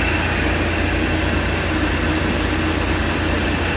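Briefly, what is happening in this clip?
Scania R 450 tractor unit's 13-litre six-cylinder diesel idling steadily, a constant low hum.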